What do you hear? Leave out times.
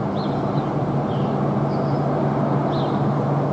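Steady low hum and rumbling noise with no siren tone.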